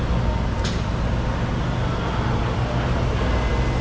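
Street traffic: a steady low rumble of car engines in the road, with a brief sharp click about a second in.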